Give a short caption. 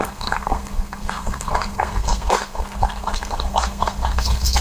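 A rabbit biting and chewing dry pressed green hay cakes.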